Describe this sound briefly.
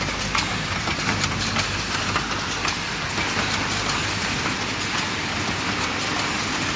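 Automatic garment-hanger clip assembly machine running: a steady mechanical clatter of many quick, irregular clicks over a hiss and a low hum.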